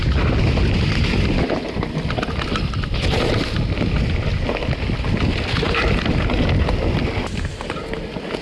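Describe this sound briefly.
Wind buffeting the microphone while riding a mountain bike, over the crunch and rattle of tyres and frame on rough trail, with scattered knocks from bumps.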